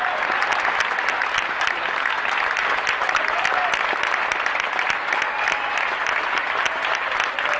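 Concert audience applauding steadily, a dense run of many overlapping hand claps, in the break before the encore.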